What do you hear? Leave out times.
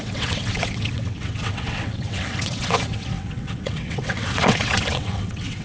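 A dry grey sand block is crumbled and broken by hand, its powder pouring and trickling into a basin of water. Sharp cracks come as the block snaps.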